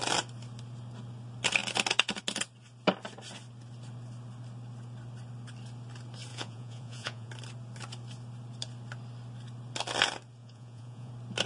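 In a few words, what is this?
playing cards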